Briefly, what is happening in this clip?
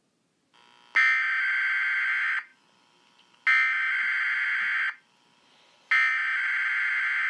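Emergency Alert System tones.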